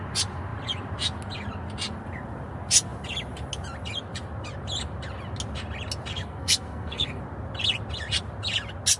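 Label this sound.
parrot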